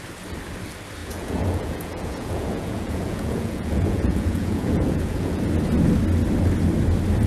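Thunder rolling over torrential rain: a deep rumble that builds about a second in, stays loud for several seconds, and dies away near the end, with the rain's steady hiss throughout.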